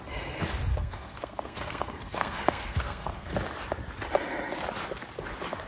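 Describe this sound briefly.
Hikers' footsteps on a dirt and rock forest trail: irregular scuffing and crunching with scattered sharp clicks.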